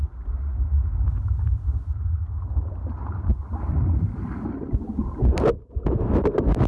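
Muffled low rumble of churning seawater and surf pressing on a submerged phone's microphone. From about five and a half seconds in, a run of sharp knocks and clatters as the phone is tumbled against the bottom or grabbed.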